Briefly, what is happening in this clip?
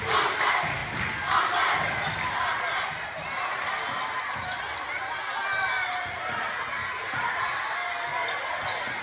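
Game sounds of a basketball game in a gym: a ball being dribbled on the floor.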